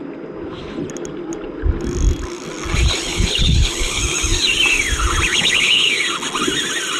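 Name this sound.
fishing reel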